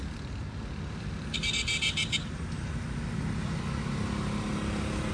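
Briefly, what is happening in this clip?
Car driving in town, heard from inside the cabin: steady low engine and road rumble.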